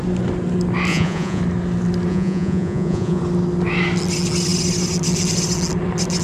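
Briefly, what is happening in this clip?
Steady drone of a motorboat engine running on the water, one constant pitch.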